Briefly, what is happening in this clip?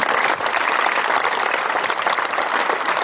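Large seated audience applauding with dense, steady clapping.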